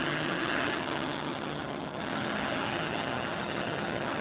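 Busy city street traffic: road vehicles running past with a steady hum of engines and a constant wash of traffic noise.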